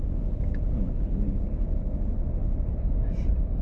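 Steady low rumble of a car idling, heard from inside its cabin.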